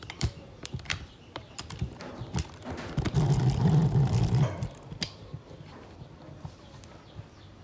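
Handling noise from a phone camera being picked up and moved: scattered clicks and knocks, with a louder rubbing stretch about halfway through.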